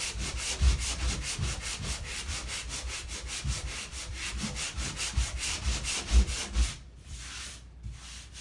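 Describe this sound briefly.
Hand sanding block rubbing back and forth over dried spackle on a drywall patch in quick, even strokes, taking down lumps and excess compound.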